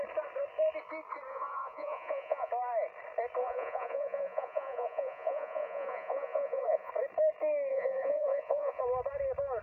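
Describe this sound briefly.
A distant amateur station's voice coming in over a portable QRP transceiver's speaker: thin, narrow speech over steady band hiss.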